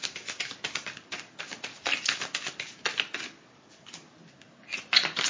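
A deck of tarot cards being shuffled by hand: quick runs of crisp card clicks and flutters, in about three bursts with short pauses between.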